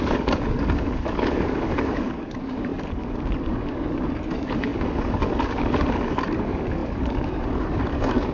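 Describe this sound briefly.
Cube Stereo Hybrid 160 e-mountain bike rolling fast down a dirt trail.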